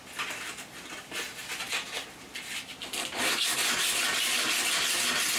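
Hand abrading the keyway of a high-tensile steel lathe tailstock shaft to dress off bruising and pick-ups. A few scattered light strokes are followed, from about three and a half seconds in, by quick, steady back-and-forth rubbing strokes.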